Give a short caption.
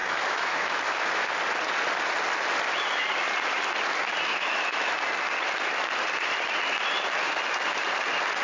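Large audience applauding steadily without a break.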